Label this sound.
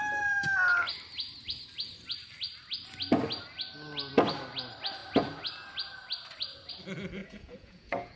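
rooster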